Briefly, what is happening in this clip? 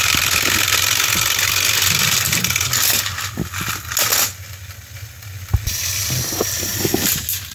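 Thomas & Friends TrackMaster battery-powered toy engines running on plastic track: a steady whirring of small gear motors and wheels.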